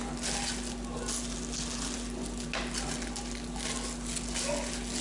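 Thin slices of raw beef handled with a plastic-gloved hand and laid into a glass bowl: soft rustling and handling noises, with one sharp tap a little under three seconds in, over a steady low hum.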